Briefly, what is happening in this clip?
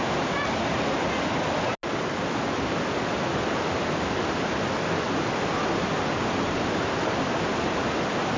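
Mountain stream rushing and splashing over rocks in small cascades, a steady loud rush of water.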